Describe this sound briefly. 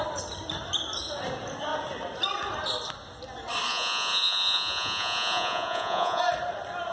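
A basketball is dribbled and bounced on a hardwood gym floor, the thuds echoing through a large gym along with players' and spectators' voices.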